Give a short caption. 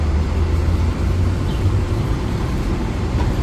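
Outdoor background noise: a steady low rumble that swells and fades.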